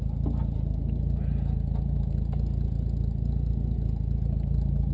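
A 1954 Dodge M37 Power Wagon's flathead inline-six engine idling steadily, with a deep even exhaust rumble. The exhaust system is in poor shape, with the muffler hanging off.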